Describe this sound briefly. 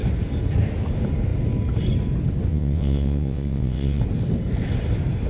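Steady, loud, low rumble of wind buffeting the microphone on open water.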